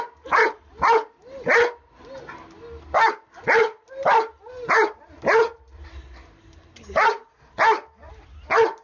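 Rhodesian ridgeback barking in play, about fourteen loud barks at roughly two a second, with a break of over a second near the middle.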